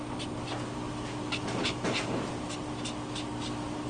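Tombow watercolor brush marker dabbed and stroked on cardstock: short, soft strokes of the felt tip on paper, irregular, a few a second. A faint steady hum runs underneath.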